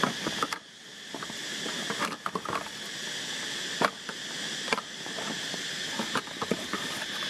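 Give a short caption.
Rustling and scattered knocks and clicks of a backpack and hollow blue plastic pipe pieces being handled and laid on a foam mat, over a steady high insect drone and the hiss of a stream.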